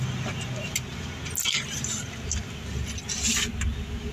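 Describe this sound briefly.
Hands scooping and mixing a heap of wet mud.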